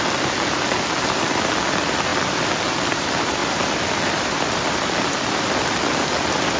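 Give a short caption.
Steady rain falling on garden plants and their large broad leaves: an even, unbroken hiss with no let-up.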